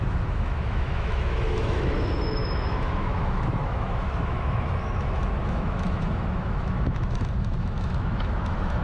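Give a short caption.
Steady road traffic noise with a low rumble, typical of wind buffeting the microphone while on the move.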